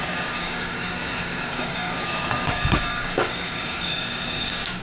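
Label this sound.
heat gun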